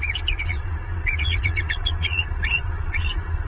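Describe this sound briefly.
Bald eagles calling at night: a run of high, evenly spaced chirped notes.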